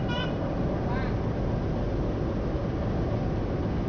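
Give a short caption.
Diesel engine of a CC 206 diesel-electric locomotive running with a steady deep rumble as the locomotive moves slowly up to the carriages to be coupled on. Voices are heard over the rumble.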